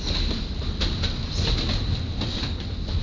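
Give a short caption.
Iowa Interstate double-stack container train's well cars rolling past close by: a steady rumble with frequent quick clicks of wheels over rail joints, over a steady high-pitched whine.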